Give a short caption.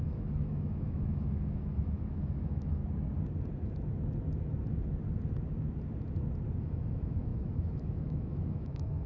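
Steady road noise inside a moving car's cabin: a constant low rumble of engine and tyres on asphalt.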